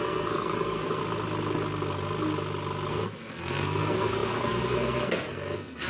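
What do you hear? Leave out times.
JCB 3DX Eco backhoe loader's diesel engine working under load, its pitch rising and falling several times as the machine pushes its loader bucket through deep soft compost it is stuck in.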